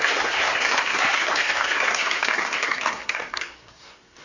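Audience applauding, many hands clapping together, dying away about three and a half seconds in to a few last scattered claps.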